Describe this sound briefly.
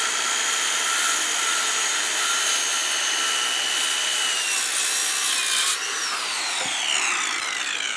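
Corded circular saw started and cutting across a 4x6 pressure-treated timber, running with a steady whine through the cut.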